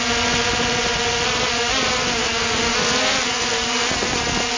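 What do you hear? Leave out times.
Walkera TALI H500 hexacopter's brushless motors and propellers whining steadily in low flight, heard close from the camera on the drone itself. The pitch wobbles briefly a few times.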